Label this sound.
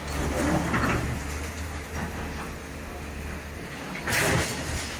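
excavator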